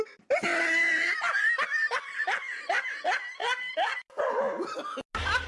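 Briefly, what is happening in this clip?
Hearty laughter in quick repeated bursts.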